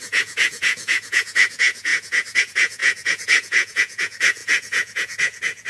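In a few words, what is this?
steam locomotive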